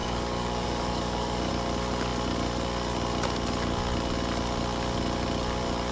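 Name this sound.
engine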